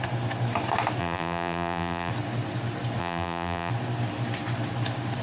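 Small clicks and taps of needle-nose pliers and fingers working tiny cable connectors into their sockets on a Dell Mini 10v netbook motherboard. A sharp cluster of clicks comes about half a second in, then lighter scattered ticks.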